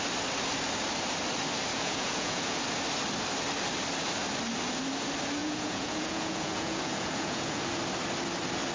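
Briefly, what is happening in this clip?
Electric train pulling away, its traction motors whining over the loud running noise of the train.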